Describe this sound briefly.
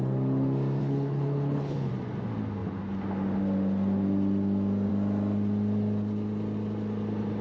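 A 2015 Mitsubishi Lancer Evolution X Final Edition's turbocharged four-cylinder with an open dump and full titanium exhaust, heard loud from inside the cabin, droning at a steady cruising note.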